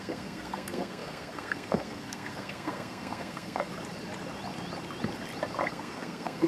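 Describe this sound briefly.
Small lake waves lapping at the shore and dock in faint, irregular little splashes.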